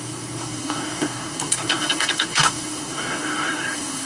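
A few light, scattered clicks from a computer mouse, bunched between about one and three seconds in with the sharpest near two and a half seconds, over a faint steady hum.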